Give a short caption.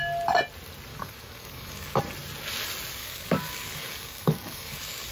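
Goat tripe frying in a black metal wok, with a steady sizzle while a wooden spoon stirs it and knocks sharply against the pan a few times.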